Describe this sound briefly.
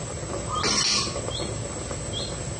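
A bird calling in the background: a run of short high chirps and two longer, lower whistled notes.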